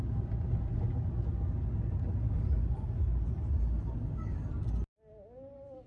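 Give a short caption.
Road and engine noise inside a moving vehicle's cabin.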